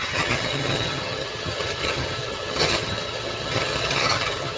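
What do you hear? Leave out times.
Electric hand mixer running steadily with a whine, its beaters whipping cold cream and cocoa in a plastic bowl and clicking against the bowl's sides as the cream thickens into chocolate whipped cream.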